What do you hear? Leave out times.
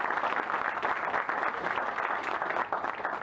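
Audience applauding.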